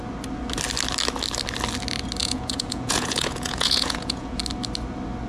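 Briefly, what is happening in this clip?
Plastic bag of shredded cheese crinkling and rustling as it is handled and shaken, with irregular crackles, over a faint steady hum.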